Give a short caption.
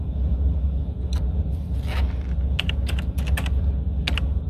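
Typing on a computer keyboard: short bursts of rapid key clicks with pauses between them, over a steady low hum.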